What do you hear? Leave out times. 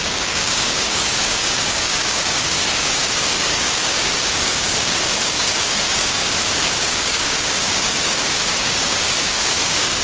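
Loud, steady static hiss, brightest in the high end, with nothing else over it. It cuts in abruptly after a brief dropout, in place of the soundtrack: an audio signal fault.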